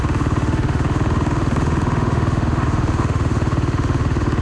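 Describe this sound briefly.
Dirt bike engine running at a fairly steady speed through the ride, holding an even note with only small changes in pitch.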